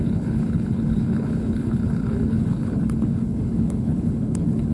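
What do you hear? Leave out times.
Steady low engine hum and rumble that holds one pitch throughout, with a few faint scattered clicks.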